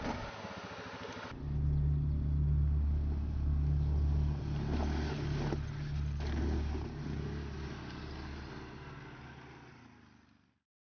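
Quad bike (ATV) engine running as the ATV drives over rough dirt, a steady low note that dips briefly a couple of times, then fades out near the end.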